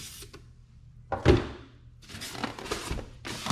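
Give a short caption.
Cardboard box and foam packing insert being handled as the tight-fitting foam block is pulled free.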